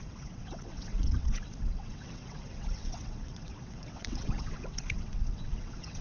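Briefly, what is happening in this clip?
Kayak paddling: water dripping and trickling off the paddle blades with light splashes at each stroke, and occasional low thumps.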